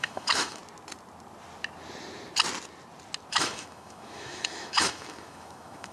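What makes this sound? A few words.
ferro rod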